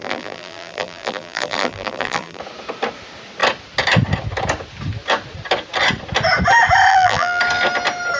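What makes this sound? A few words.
rooster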